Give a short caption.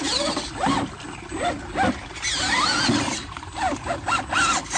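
1/10 scale RC crawler's electric motor and geared drivetrain whining, the pitch rising and falling again and again with short bursts of throttle as the truck crawls through branches and over rocks in a creek.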